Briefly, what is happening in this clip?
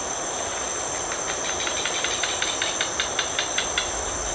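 Insects trilling steadily in a high, unbroken drone over a soft hiss.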